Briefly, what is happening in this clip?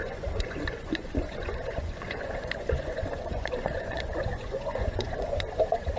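Underwater water sounds: continuous gurgling and sloshing over a low rumble, with scattered faint clicks.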